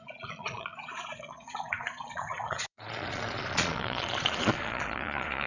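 Thick chicken curry gravy simmering and bubbling in a pan on a gas stove, with small bubbles popping irregularly. The oil layer (tari) is starting to rise, a sign the curry is done. About halfway through, the sound cuts out for an instant, then carries on as a steadier hiss with occasional pops.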